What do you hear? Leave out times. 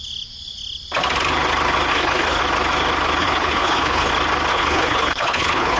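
Small motor of a miniature model tractor running in stretches that cut off abruptly. Between them are quieter gaps with a few sharp clicks and a short, steady low hum.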